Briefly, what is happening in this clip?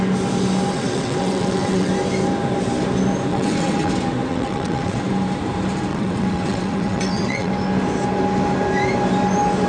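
Comeng electric multiple unit running past the platform.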